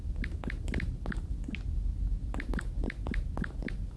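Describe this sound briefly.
Typing on a smartphone's on-screen keyboard.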